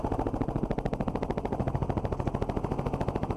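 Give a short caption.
Helicopter running steadily in flight, heard loud from the open doorway.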